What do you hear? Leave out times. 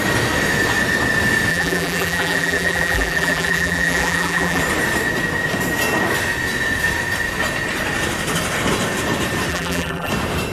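Freight cars rolling slowly past on a curve, with the wheel flanges squealing in several high, steady tones against the rail.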